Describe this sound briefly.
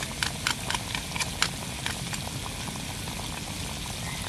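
Hot oil sizzling and crackling around battered fritters deep-frying in a wok, a steady hiss with many small pops.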